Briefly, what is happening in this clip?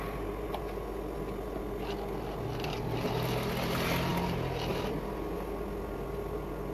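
Industrial sewing machine running: a steady motor hum, with a few short louder spells as it stitches and the fabric is pulled through.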